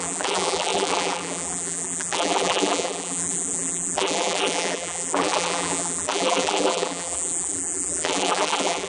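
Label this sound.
pistol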